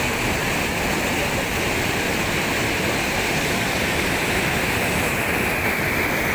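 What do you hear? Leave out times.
Loud, steady rush of white water cascading over rock ledges in a small waterfall and rapids.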